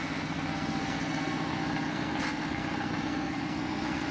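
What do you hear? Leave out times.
Small stationary diesel engine running steadily under load as it drives a raw-brick (adobe) making machine being fed with clay.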